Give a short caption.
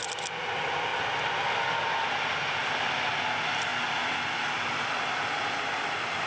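A train passing close by.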